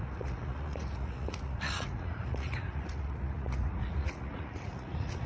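Footsteps of a person walking along a wet paved path, about two steps a second, over a low steady rumble.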